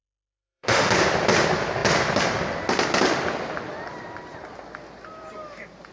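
Fireworks shells bursting overhead: about seven sharp bangs in quick succession, each trailing an echoing rumble, then dying away.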